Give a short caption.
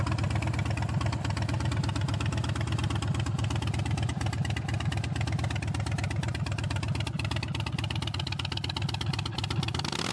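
2008 Harley-Davidson Dyna Low Rider's Twin Cam 96 V-twin idling through Vance & Hines Short Shots exhaust with a steady low pulse.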